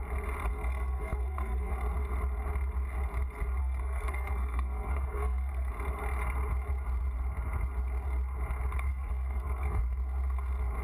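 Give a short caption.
Steady ride noise picked up by a bike-mounted GoPro while the bicycle rolls along a paved street: wind and road vibration through the camera mount, loud and heaviest in the low end.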